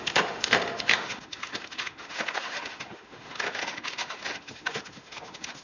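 Plastic food packages and cups clicking, knocking and rustling as they are set one after another into a clear acrylic storage bin.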